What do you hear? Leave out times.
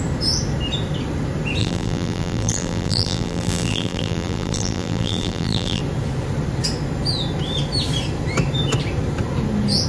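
Several birds chirping and calling in quick, scattered notes, over a steady low hum.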